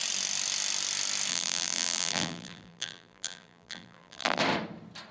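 Cordless impact wrench with a socket driving the screw of a SELF load binder to tighten a load chain, running steadily for about two and a half seconds and then stopping. A few light knocks follow, and a short clatter of metal about four and a half seconds in.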